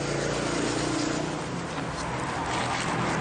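A knife cutting through the dry fibrous husk of a roasted coconut, with a sharp click about a third of half a second in, over a steady motor-vehicle-like rumble that swells slightly through the middle.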